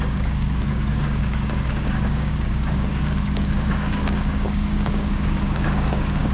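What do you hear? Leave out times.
Timber truck's diesel engine running steadily, slowly getting a little louder, with many scattered ticks like raindrops.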